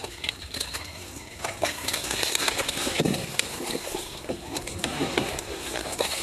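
Water splashing and lapping against the hull of a small aluminium boat, with small knocks and clicks of tackle being handled; the splashing grows louder about one and a half seconds in.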